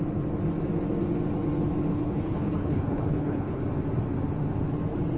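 Idling vehicle: a steady hum and hiss with one faint held tone.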